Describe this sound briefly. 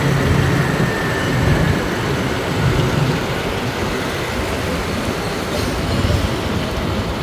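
Steady traffic and street noise, a constant rumble of passing vehicles with no single event standing out.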